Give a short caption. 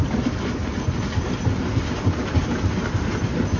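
Jaw crusher crushing stone: a steady, dense clatter of rocks knocking against the steel and against each other as they feed into the jaws, over a low rumble from the machine.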